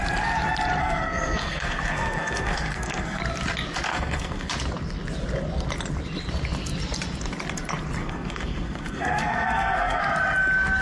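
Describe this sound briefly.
Cats chewing wet food from plastic trays close by, with scattered small clicks.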